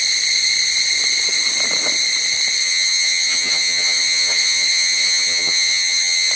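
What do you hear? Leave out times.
Steady high-pitched chorus of night insects, a continuous ringing trill that never breaks.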